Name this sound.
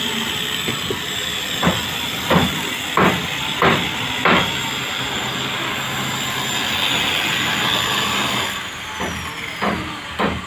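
hammering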